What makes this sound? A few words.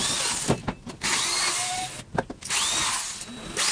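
drill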